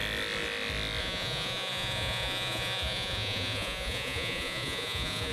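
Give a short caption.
Electric pet hair clipper buzzing steadily as it shaves through a cat's fur.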